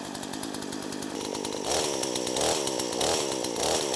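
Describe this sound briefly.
Poulan Woodshark two-stroke chainsaw engine running while the throttle is feathered.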